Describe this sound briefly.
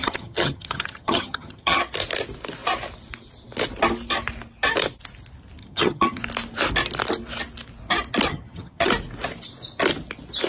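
Hands kneading, stretching and pressing a pink fluffy slime: squishing with many sharp clicks and pops of trapped air, and some tearing as it is pulled apart.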